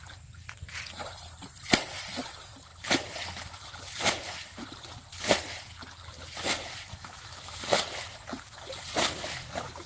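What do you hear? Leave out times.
Splashing in shallow, muddy water as a person wades and works a fishing net.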